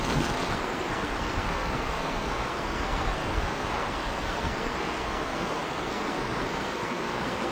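Rushing water of shallow river rapids, a steady, even roar.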